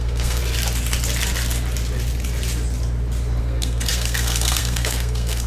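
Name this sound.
card pack wrapper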